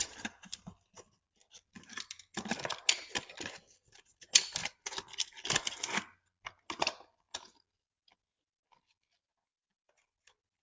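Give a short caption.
Cardboard toy boxes and die-cast Tomica toy trucks being handled: intermittent scraping and rustling of card against card and of the toys on the cardboard.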